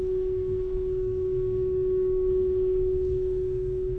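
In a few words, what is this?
clarinet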